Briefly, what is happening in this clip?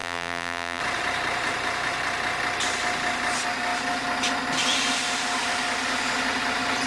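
Cabin sound of a 1994 Scania CN113CLL city bus. The diesel engine pulls with its note stepping up and down a couple of times.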